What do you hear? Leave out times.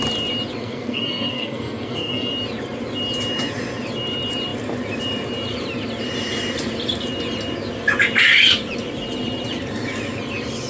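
Young quail in a brooder cage chirping and peeping.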